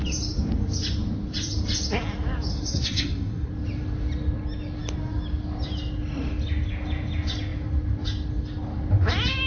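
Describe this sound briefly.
Small birds chirping over and over with short high calls, over a steady low hum.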